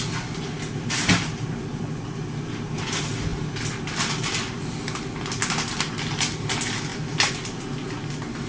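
Kitchen handling sounds: scattered light knocks, clicks and rustling over a steady low hum.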